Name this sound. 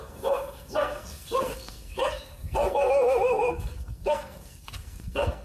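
dog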